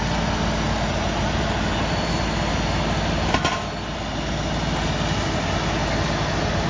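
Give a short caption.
LS tractor's diesel engine running steadily as the tractor drives.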